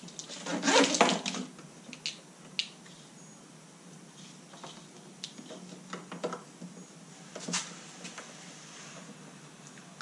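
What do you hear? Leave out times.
Scattered knocks, clicks and light rattles of a plastic tow-dolly fender and its light wiring being handled on a wooden workbench.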